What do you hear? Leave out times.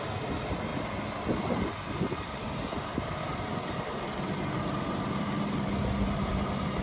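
Diesel engine of a bonneted prime mover pulling a tanker road train at low speed, approaching and rolling close past, with tyre and trailer rumble.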